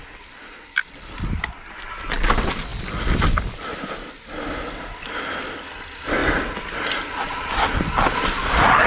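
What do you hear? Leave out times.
Mountain bike riding down a rough, rocky technical trail: tyres rolling and skidding over rock and dirt, with irregular knocks and rattles from the bike as it hits bumps and drops.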